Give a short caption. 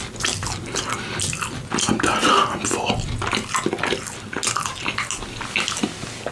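Close-miked, wet mouth sounds of eating soft, sticky stretchy cheese: a run of lip smacks and sticky clicks as it is chewed.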